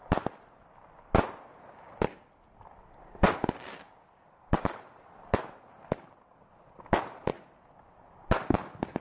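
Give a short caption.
Aerial fireworks display.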